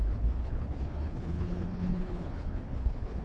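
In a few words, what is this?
traffic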